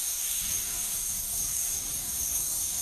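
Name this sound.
RC helicopter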